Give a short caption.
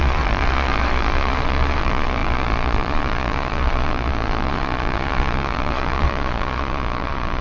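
A large engine running steadily at idle, with an even hiss over it that holds without a break.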